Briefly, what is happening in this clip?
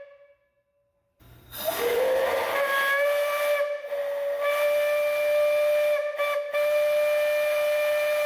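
Steam whistles blown on a shop steam boiler.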